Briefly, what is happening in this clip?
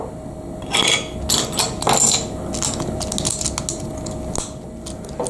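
Plastic LEGO bricks clicking and snapping together as they are handled and pressed onto a beam, in scattered sharp clicks and short clusters of small clatters.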